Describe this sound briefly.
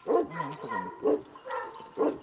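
Kangal shepherd dogs barking, about a dozen barks coming singly and in quick twos or threes at an uneven pace.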